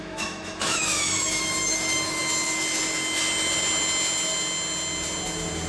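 A stick-welding arc from a restored early PowCon inverter welder prototype. A brief scratch strikes the arc about half a second in, and it then burns steadily with a loud hiss and a steady high-pitched whine.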